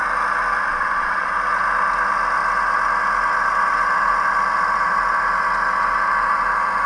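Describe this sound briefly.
Hobbytrain N-scale Kruckenberg SVT 137 model railcar running, its onboard sound decoder playing a steady diesel engine sound through its small speaker.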